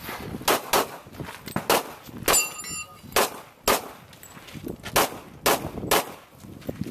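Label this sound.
gunshot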